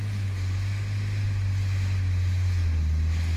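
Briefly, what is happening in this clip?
Personal watercraft (jet ski) engine running at steady cruising revs over the rush of wind and water.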